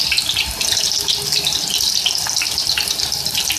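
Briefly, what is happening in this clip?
Aloo puris deep-frying in hot oil: a steady crackling sizzle.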